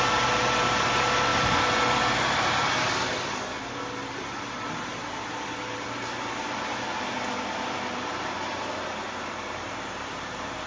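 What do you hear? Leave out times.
A delivery truck's engine and loader crane hydraulics running as a bulk bag of stone is lifted off, a steady mechanical whine with a few clanks and knocks.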